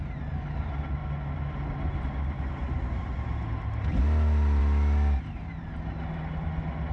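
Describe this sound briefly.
Honda ST1300 motorcycle's V4 engine running in slow traffic, its pitch rising and falling as it accelerates and shifts gear, over steady wind and traffic noise.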